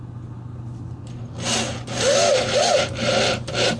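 Screw being turned by hand into wood, a rasping, squeaky stroke with each twist, starting nearly one and a half seconds in and repeating two or three times a second.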